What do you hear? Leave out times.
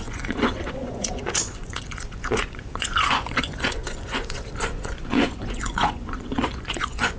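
Close-miked chewing of a mouthful of crispy fried chicken, the breading crunching in irregular sharp crackles.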